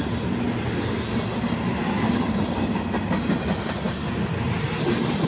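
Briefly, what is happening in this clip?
Freight train cars, covered hoppers and boxcars, rolling past close by: a steady rumble with the clatter of wheels over rail joints.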